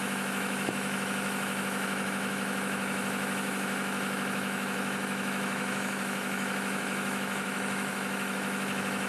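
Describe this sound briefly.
Wood-Mizer LT70 electric sawmill and the diesel generator powering it running, a steady, unchanging machine hum.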